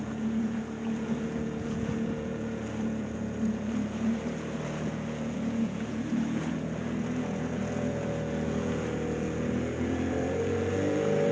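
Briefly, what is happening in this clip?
Small motorboat's engine running steadily.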